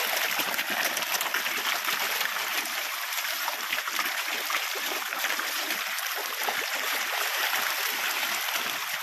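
A packed shoal of carp thrashing and splashing at the water's surface in a feeding frenzy, making a steady churning, splashing noise.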